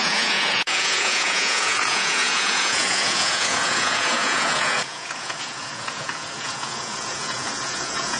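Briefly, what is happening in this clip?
Electric model train running on the layout's track, heard close up: a steady whirring hiss of the motor and wheels rolling on the rails.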